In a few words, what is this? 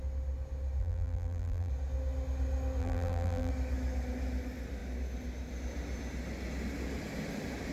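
freight train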